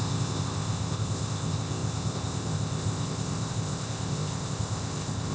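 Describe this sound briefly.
Steady room tone: a constant low hum with an even hiss over it, unchanging and without any distinct events.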